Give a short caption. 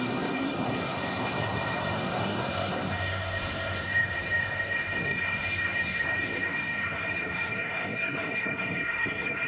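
Union Pacific double-stack freight train passing at speed: a dense rolling rumble and wheel clatter.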